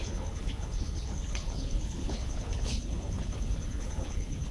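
A steady, high-pitched insect trill made of rapid even pulses, over faint outdoor background noise, with one sharp click at the very start.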